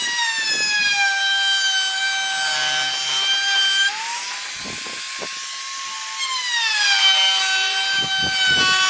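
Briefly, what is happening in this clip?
Compact trim router running with a high whine as it routes along the edge of a wooden strip.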